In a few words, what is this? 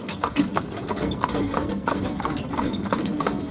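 mule hooves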